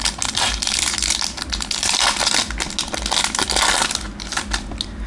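Foil Pokémon booster pack wrapper crinkling as it is torn open and handled, a dense run of crackles that is loudest about halfway through.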